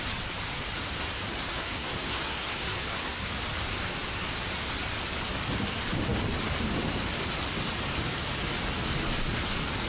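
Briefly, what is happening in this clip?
Steady rain.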